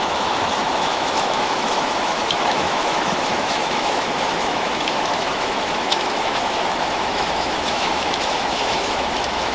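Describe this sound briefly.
A shallow river running over stones, a steady rushing, with a few brief clicks.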